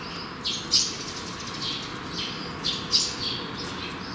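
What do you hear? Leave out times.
Small birds chirping.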